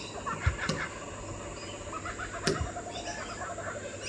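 Kookaburras calling to each other from a tree: a run of soft, rapid chuckling notes in the second half, with a couple of sharp clicks.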